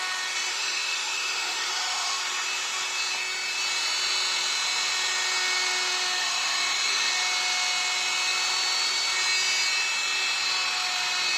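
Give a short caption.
Hand-held plunge router running steadily with a high whine, its bit cutting curved grooves into an MDF board.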